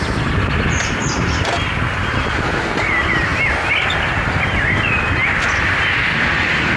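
A small bird chirping a quick run of short, twisting calls over a steady low background rumble outdoors. There is a single sharp click a little under two seconds in, from a plastic clamp being fitted to the grille.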